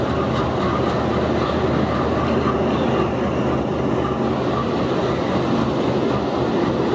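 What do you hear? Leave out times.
Freight train rolling past at close range.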